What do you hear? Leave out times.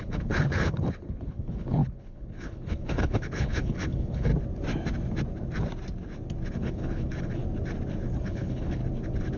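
Heavy breathing close to the microphone over a steady low rumble, with scattered small clicks from hands working on the starter terminal and its wiring.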